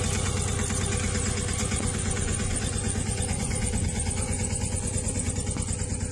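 Small tractor engine running steadily with a rapid, even chugging.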